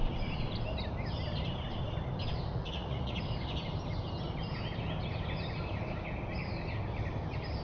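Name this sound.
birds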